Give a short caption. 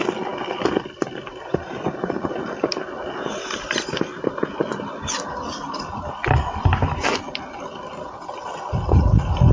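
Axial SCX10 Pro radio-controlled rock crawler climbing over rock: tyres and chassis scraping and crunching on stone over a faint steady drivetrain whine, with scattered clicks. A few louder rushes of noise break in.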